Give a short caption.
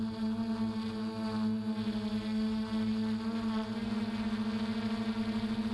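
DJI F450 Flamewheel quadcopter's electric motors and propellers whining steadily in flight, heard from the camera mounted on the aircraft, with a few small shifts in pitch as the throttle changes.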